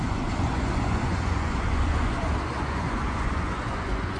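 Steady traffic noise, with a car driving along a wet street.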